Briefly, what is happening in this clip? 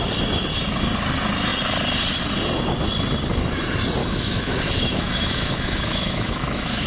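Eurocopter EC135 air ambulance helicopter running on the ground with its rotors turning: a steady, loud rush of rotor and engine noise with a high turbine whine.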